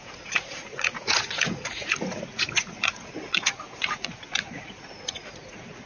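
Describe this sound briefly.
Roasted chicken being torn apart by hand and chewed, with irregular sharp crunches and cracks.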